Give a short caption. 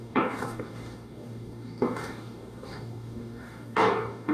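Metal tin cans knocking against a tabletop as they are picked up and set down: four sharp knocks.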